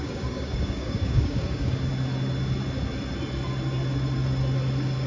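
Haas TL2 CNC lathe's spindle running, turning a round bar in its chuck: a steady machine hum. There is a short knock about a second in, after which a strong steady low hum sets in.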